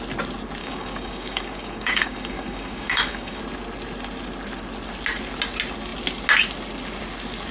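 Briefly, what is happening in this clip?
A spoon clinking sharply against a glass bowl several times as pieces of dried mango bar are pushed out of it into the pan. Under it, a faint steady sizzle of thick tomato chutney simmering on low heat.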